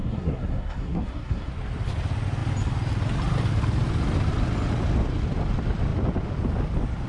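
Sport motorcycle's engine running as it rolls slowly through traffic, a steady low rumble, with wind noise on the camera's microphone.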